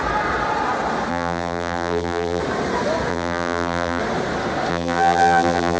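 Racing swimmers splashing in an indoor pool, a steady wash of water noise mixed with the voices of spectators on deck. A short call rises out of the crowd near the end.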